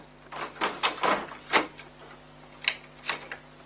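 Plastic toner cartridges being slid back into a colour laser printer's toner bay, giving a series of sharp plastic clicks and knocks at uneven spacing.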